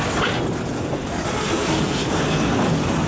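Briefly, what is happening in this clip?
Freight train boxcars rolling past at close range: the steady noise of steel wheels running on the rails.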